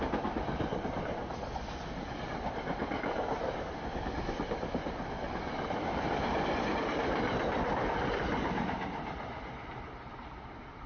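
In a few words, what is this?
train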